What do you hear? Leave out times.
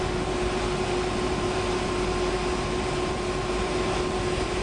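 Dog food production line running: a steady machinery noise with a constant hum.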